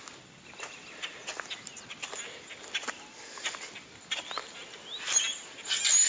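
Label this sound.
bird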